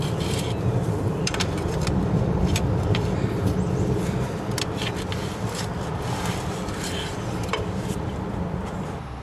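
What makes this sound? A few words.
scraper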